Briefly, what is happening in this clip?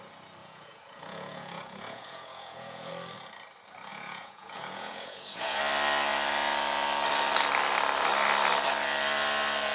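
Homemade DC-motor drill in a PVC pipe housing boring into a scrap of wood. Its motor whine falls in pitch as the bit bites and rises again, louder in three spells.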